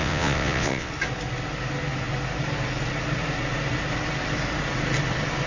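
Ice cubes clinking and water sloshing in a stainless steel bowl as a hand reaches into an ice bath for blanched fish pieces, a few sharp knocks within the first second or so. A steady low hum runs underneath throughout.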